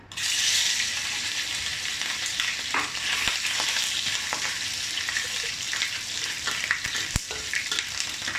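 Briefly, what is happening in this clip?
Slices of pork belly sizzling in a hot iron wok while a metal ladle stirs them, clicking and scraping on the pan. A few knocks come first.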